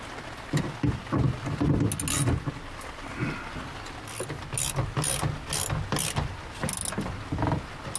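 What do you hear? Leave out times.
Ratchet wrench clicking in short strokes while tightening the bolt of a seat belt retractor. A few loud metal knocks come first.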